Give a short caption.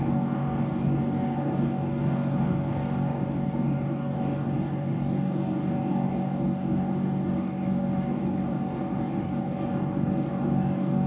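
Rolls-Royce Trent 892 engines of a Boeing 777-200ER heard from inside the cabin during the climb after takeoff: a steady loud drone over a rush of air, with several steady hum tones that do not change.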